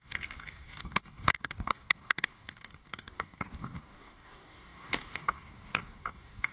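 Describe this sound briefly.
A snowboard sliding and carving down a hard-packed, groomed slope, picked up close by a camera on the rider: the board scraping over the snow with a low rumble and a rapid chatter of sharp clicks and knocks.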